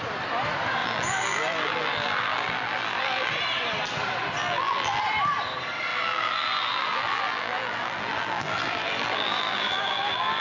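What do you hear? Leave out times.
Indoor volleyball play echoing in a gymnasium: the ball being struck, with short high squeaks that fit sneakers on the court. Players and spectators talk and call out throughout, no words standing out.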